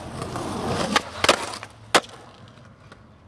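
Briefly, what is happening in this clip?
Skateboard wheels rolling on concrete, broken by sharp clacks of the board hitting the ground.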